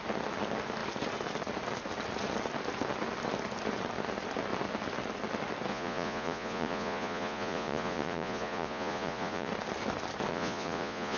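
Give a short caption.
Steady rain pattering, an even hiss of many small drops with scattered individual ticks.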